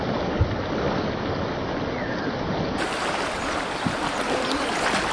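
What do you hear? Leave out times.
Steady rush of sea water and wind.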